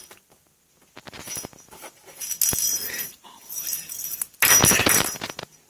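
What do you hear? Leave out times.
A conure's beak and feet knocking, rolling and biting a hollow plastic ball toy on a tabletop: scattered taps and clicks.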